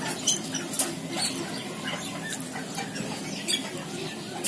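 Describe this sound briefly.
Bantam chickens foraging over dry fallen leaves: scattered rustles and scratching clicks.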